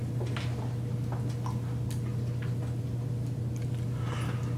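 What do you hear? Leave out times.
A steady low hum with scattered light clicks and ticks.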